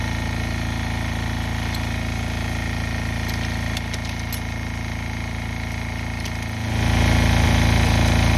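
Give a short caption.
An engine running steadily.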